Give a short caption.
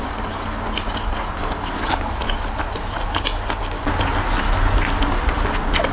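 Close-miked chewing with a full mouth.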